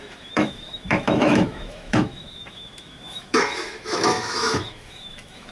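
Kitchenware being handled: a run of sharp knocks and clinks, then a longer rattling clatter from about three and a half seconds in.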